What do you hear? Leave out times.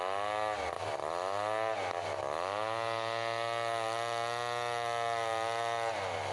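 Stihl MS 070 two-stroke chainsaw running, its engine speed swinging up and down again and again.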